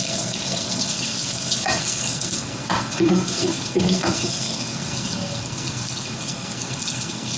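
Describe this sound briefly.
Kitchen tap running cold water onto a frying pan in a stainless steel sink, the water splashing off the pan as it is rinsed and scrubbed. A few short, sharp knocks stand out now and then.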